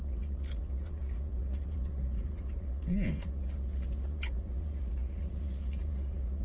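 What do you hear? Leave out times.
Steady low rumble of a car heard from inside its cabin while it sits stopped, most likely the engine idling, with faint light clicks scattered through it.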